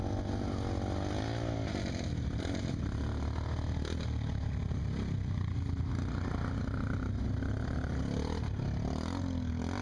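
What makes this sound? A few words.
ATV engine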